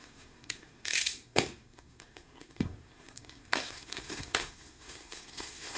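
Utility knife slitting the plastic shrink-wrap on a cardboard box: scraping and several sharp clicks. In the last couple of seconds the thin plastic film crinkles as it is pulled off.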